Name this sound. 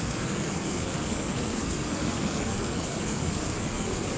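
water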